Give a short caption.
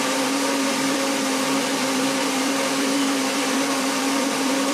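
Countertop blender running at high speed, blending a smoothie of arugula, blueberries, avocado, dates, cacao and water.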